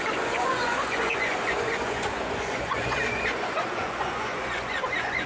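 Aseel chickens clucking, many short calls from several birds overlapping.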